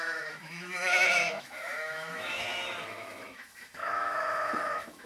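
Sheep bleating: several long, wavering bleats one after another. They stop near the end, where a short bird call starts.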